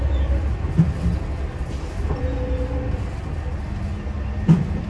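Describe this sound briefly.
Inside the cabin of a 2006 NABI 40-LFW CNG transit bus under way.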